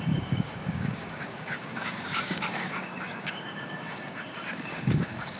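Dogs panting faintly while playing, with one sharp click a little past halfway.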